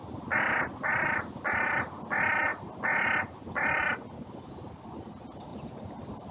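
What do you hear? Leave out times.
Carrion crow cawing in two bouts.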